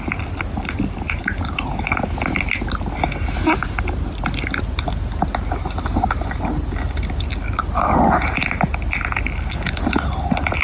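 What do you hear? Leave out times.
Close wet mouth clicks and smacks into a binaural ear-shaped microphone, the 'ear eating' ASMR trigger with lips on the mic's ear. It starts faint and sparse.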